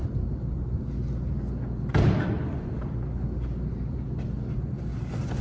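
A backpack dropped onto a wooden table: one sharp thud about two seconds in that dies away quickly, over a steady low hum of room tone.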